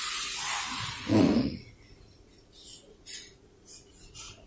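Marker pen writing on a whiteboard: a steady hissing rub of strokes, a breath about a second in, then about six short separate scratchy strokes.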